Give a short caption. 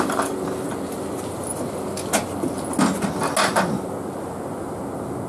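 Low, steady hum of a distant airliner's jet engines, broken by several sharp clicks and knocks close to the microphone.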